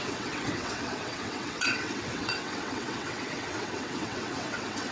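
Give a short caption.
A few light metallic clinks of small brass-coloured metal items being handled, over a steady background hiss.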